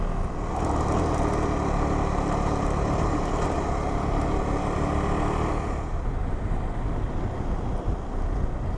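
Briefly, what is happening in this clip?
Adventure motorcycle engine running under way on a gravel road, with steady wind and tyre noise.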